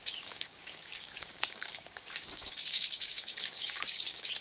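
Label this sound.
bathing birds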